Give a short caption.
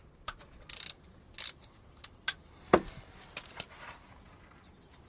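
Scattered light clicks and a few short scrapes of hands and a tool working at a tractor's hydraulic filter housing to drop it out.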